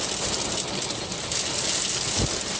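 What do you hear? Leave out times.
Torrential rain pouring down in a loud, dense, steady hiss.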